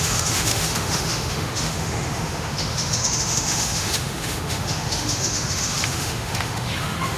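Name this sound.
insect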